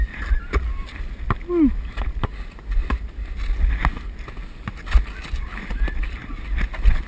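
Outdoor pickup basketball heard from a head-mounted GoPro: low wind rumble on the microphone, irregular knocks of the basketball bouncing and footsteps on the court, the sharpest about three and a half seconds in, and brief voices of players.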